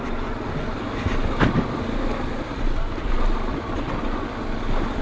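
Royal Enfield Himalayan's single-cylinder engine running as the motorcycle rides over a rocky dirt trail, with a few sharp knocks as it jolts over the stones.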